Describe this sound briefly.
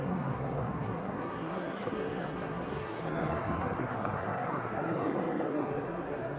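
Indistinct chatter of other visitors over the steady background hum of a large exhibition hall.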